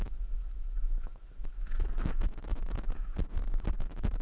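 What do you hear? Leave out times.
Wind rumbling on the microphone while a mountain bike rides down a rough dirt trail, its frame and tyres knocking over the bumps.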